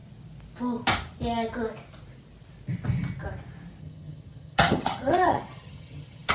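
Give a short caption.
A child's voice in short untranscribed exclamations and vocal sounds, broken by a few sharp knocks.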